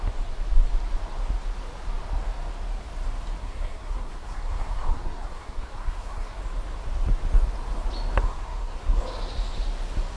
Trehörningsjö, bil - Distant car passing
A car is passing by far in the distant, maybe more than 5-6 km away. This recording is not so very good technically but wanted to include anyway because it makes a good example of that the car traffic is more or less always present even this far out in the woods. Recording made during soundwalk on World Listening Day, 18th july 2010.
Sweden